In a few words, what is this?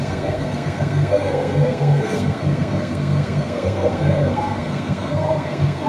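dog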